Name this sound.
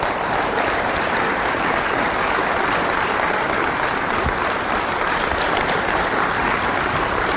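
applause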